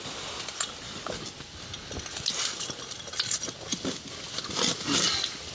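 Scattered small clicks, knocks and rustles of hands handling ice-fishing rods and gear on the ice, with sharper clicks from about two seconds in and a cluster about four and a half seconds in.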